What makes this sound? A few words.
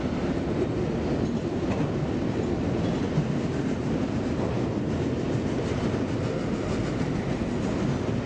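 freight train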